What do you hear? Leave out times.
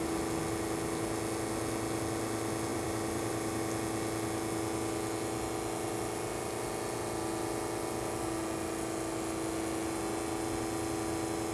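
Espresso machine's pump running with a steady hum through a shot extraction, started with a click of the brew button. The hum holds one even pitch throughout.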